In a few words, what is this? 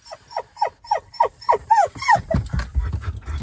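dog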